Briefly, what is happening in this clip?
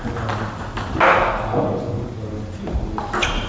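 Table tennis rally: a celluloid ball clicking off the bats and the table, each hit ringing briefly in the hall's echo.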